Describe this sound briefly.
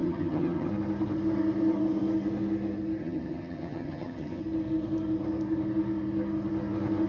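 Single-disc rotary floor machine running as it polishes a marble floor: a steady motor hum over a grinding rumble, swelling and easing a little in loudness as it is moved.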